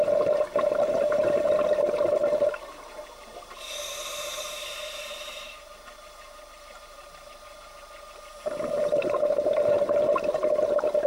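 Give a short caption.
Scuba diver breathing through a regulator underwater.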